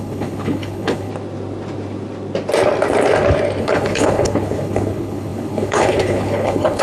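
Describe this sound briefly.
Plastic balls rolling and rattling around the tracks of a three-tier plastic cat toy as kittens bat at them, in bursts of clattering clicks with short pauses between.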